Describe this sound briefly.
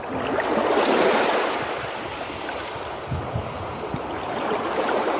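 Waves washing in and out.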